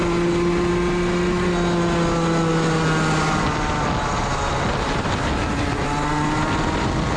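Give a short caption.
Racing kart engine running hard on the straights.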